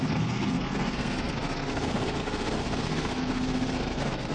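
Four RE Audio MT 18-inch subwoofers in an SUV playing loud, steady bass, heard from outside the vehicle.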